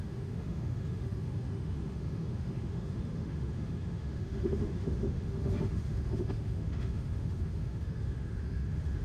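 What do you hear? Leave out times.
Steady low rumble inside an airliner's cabin as it rolls along the ground after landing: engine and wheel noise droning.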